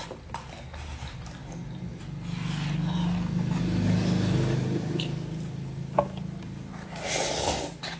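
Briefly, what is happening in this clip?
Pop Mie instant cup noodles being slurped and chewed close to the microphone, with a few short slurps.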